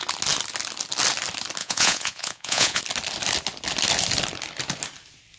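Plastic squishy-toy packaging bag crinkling and crackling as it is torn open by hand, in a fast, irregular run that stops about five seconds in.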